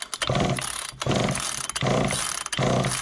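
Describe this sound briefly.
1969 Homelite EZ Automatic chainsaw's two-stroke engine being cranked on its recoil pull-starter: about eighteen quick, even pulls in a row, each a short whirring turn-over, without the engine firing.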